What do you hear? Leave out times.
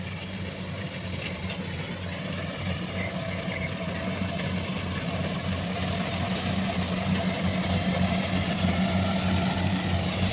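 Kubota rice combine harvester's diesel engine running steadily under load as it cuts rice.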